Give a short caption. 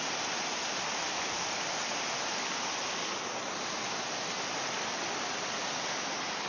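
Steady rushing of a fast-flowing creek and small waterfall, an even unbroken hiss of moving water.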